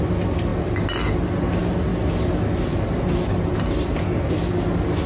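Steady low hum of a supermarket's background with a few light clinks and rattles of goods or a trolley being handled, the loudest cluster about a second in.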